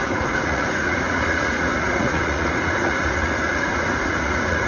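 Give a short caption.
Propane camp-stove burner running with a steady rushing noise under a pan of simmering soup.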